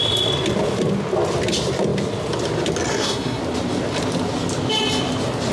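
Busy roadside eatery din: road traffic and background chatter, with scattered clinks of steel serving ware and two short high tones, about half a second and four and a half seconds in.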